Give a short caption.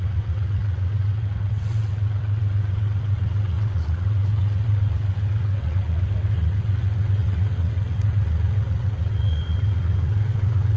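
Freight train led by a BNSF diesel locomotive approaching, its engines giving a loud, steady low drone.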